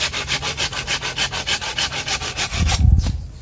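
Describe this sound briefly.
Hand saw cutting through a bougainvillea branch in several spells of quick back-and-forth strokes, with short pauses between spells.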